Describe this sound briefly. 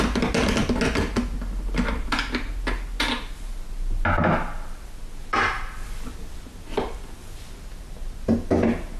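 Hard plastic clicks, knocks and light rustling as a GoPro, its mount and a microphone are worked loose and pulled off a motorcycle helmet's chin bar by hand and screwdriver, with a handful of louder knocks spread through.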